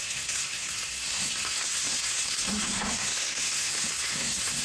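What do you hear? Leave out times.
Frozen spinach frying in oil in a hot ridged grill pan on a gas stove.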